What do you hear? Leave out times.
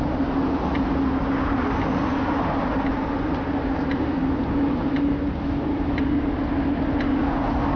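Road traffic passing on the roadway beside a bike path.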